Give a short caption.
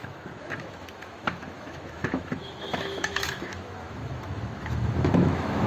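Mixer grinder motor being worked free of its plastic housing: scattered clicks and knocks of handling.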